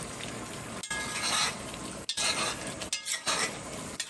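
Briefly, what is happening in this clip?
Long-handled metal spoon stirring and scraping through cabbage, onions, smoked sausage and pork in a large black pot, with the pot sizzling on the burner underneath. The sound breaks off briefly a few times.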